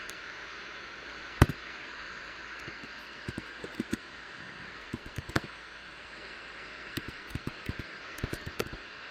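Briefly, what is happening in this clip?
Typing on a computer keyboard: short runs of quick key clicks, one cluster after another, over a steady hiss.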